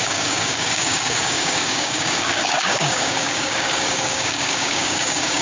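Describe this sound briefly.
Shallow water trickling steadily through a swamp channel.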